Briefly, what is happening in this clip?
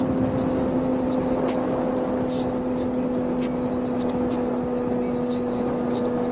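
Sport motorcycle engine holding one steady note at highway cruising speed, with a constant rush of wind noise over the helmet-mounted microphone.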